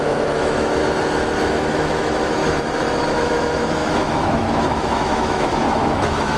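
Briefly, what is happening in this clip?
Toyota Corolla GT 1600 rally car's engine heard from inside the cabin, revving hard through the gears at stage speed.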